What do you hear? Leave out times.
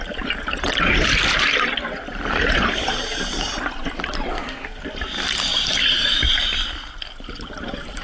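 Scuba diver breathing through a regulator underwater.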